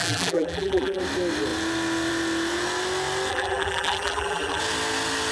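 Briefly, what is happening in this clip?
Gas V8 pickup truck engines running at high revs under full load while pulling a sled, the pitch wavering up and down as they bog and recover.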